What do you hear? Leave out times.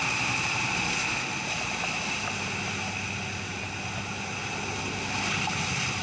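Motorboat's engine running steadily under way as a low drone, with wind and water rushing past the hull in choppy sea.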